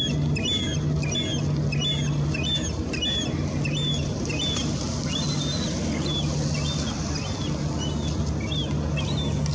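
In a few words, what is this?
gull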